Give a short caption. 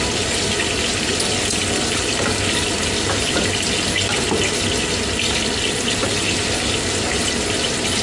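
Food frying in pans on a stovetop, a steady sizzle. A wooden spatula stirring pasta scrapes and knocks against a stainless-steel pan, making scattered sharp ticks.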